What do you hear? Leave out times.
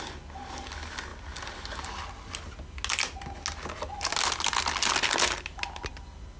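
Cardboard cookie box and plastic packaging being handled and opened.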